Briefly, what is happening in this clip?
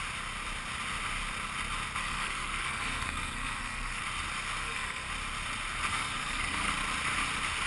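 KTM 530 EXC's single-cylinder four-stroke engine running steadily at cruising speed, heard under a loud, even rush of wind and road noise on the helmet-mounted camera.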